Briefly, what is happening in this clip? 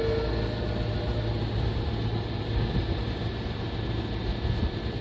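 Steady low hum of a Sotetsu 7000 series electric train standing at the platform, its onboard equipment running.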